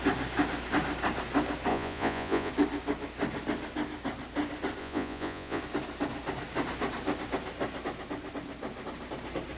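Steam locomotive running at speed: a fast, even beat of exhaust chuffs with hiss, about four a second, slowly fading as the train draws away.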